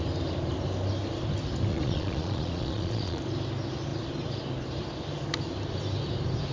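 Outdoor ambience: a steady low rumble with faint high chirping scattered through it, and a single sharp click about five and a half seconds in.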